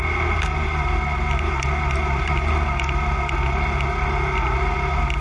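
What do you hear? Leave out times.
Honda 250cc quad's single-cylinder engine running steadily under way.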